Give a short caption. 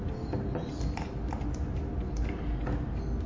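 Scattered, irregular computer mouse clicks, about a dozen, over a low steady hum.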